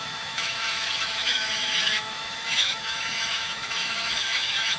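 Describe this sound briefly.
Handheld rotary tool spinning up with a rising whine.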